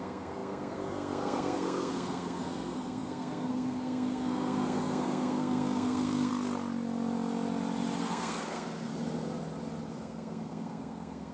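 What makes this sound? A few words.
truck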